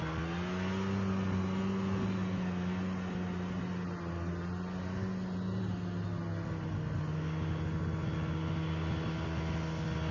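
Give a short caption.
Snowmobile engine running steadily as the machine drives along a snowy trail.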